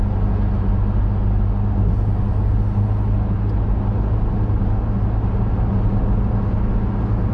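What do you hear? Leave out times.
Steady in-cabin drone of a car driving at speed: engine hum and road noise, with a low steady hum underneath.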